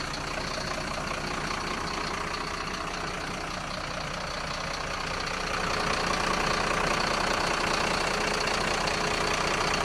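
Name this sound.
truck engine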